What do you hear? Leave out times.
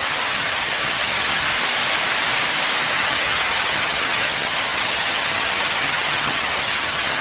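Heavy hurricane rain pouring down, a loud steady hiss.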